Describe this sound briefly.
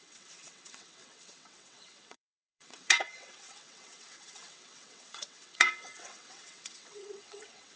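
Soaking water poured off a steel bowl of mushrooms, splashing onto grass with a steady hiss. Later, two sharp metal clinks of stainless steel bowls, each ringing briefly.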